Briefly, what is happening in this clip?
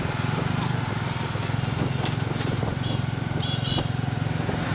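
Small motorcycle engine running steadily as it tows an open tuk-tuk trailer (remork) through street traffic, heard from the passenger seat behind it.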